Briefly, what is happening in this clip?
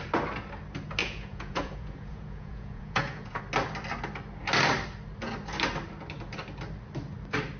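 Plastic nail polish bottles being set one by one into a clear acrylic tiered display rack: irregular clicks and clacks.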